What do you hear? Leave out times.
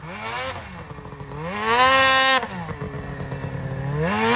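Ski-Doo 600RS race snowmobile's two-stroke engine revving hard over and over as the sled is popped up into wheelies. Each burst rises steeply in pitch and drops back to a low burble.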